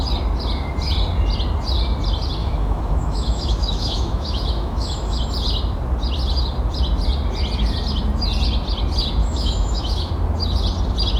Friedenthal-Park, Berlin, Germany - Beside Werkstaettestrasse 9
Warm weather, Sunday atmosphere along the cobbled road leading to the DB rail yards. Some of these old works house have been renovated, some are derelict. Sparrows chirp, a wood pigeon calls.